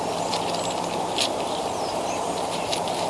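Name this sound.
eagle nest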